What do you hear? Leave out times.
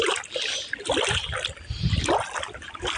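A person wading through shallow pond water in clothes, the water sloshing and splashing unevenly with each stride.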